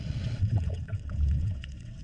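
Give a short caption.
A scuba diver breathing through a regulator underwater.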